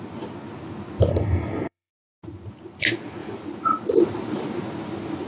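A single sharp computer mouse click about three seconds in, in otherwise quiet room tone with a few faint short soft noises.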